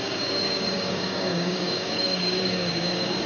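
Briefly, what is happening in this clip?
Eureka NEU180B PowerSpeed bagless upright vacuum cleaner running steadily while pushed back and forth over carpet. It makes a constant high whistle over the motor noise, and its lower hum wavers with the strokes.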